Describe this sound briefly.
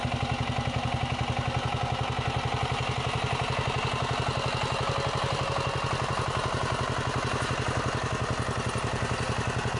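Kamco power tiller's single-cylinder diesel engine running steadily under load with a rapid, even firing beat as the tiller puddles wet paddy mud.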